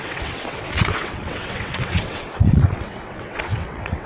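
Footsteps on a forest path covered in dry leaves and pine needles: a few separate soft steps.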